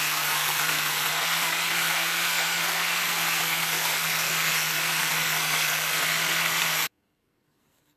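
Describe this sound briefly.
Angle grinder spinning a brass wire wheel against a softwood board: a steady, harsh scratching hiss over the motor's hum as the wires eat away the soft grain to raise a rustic texture.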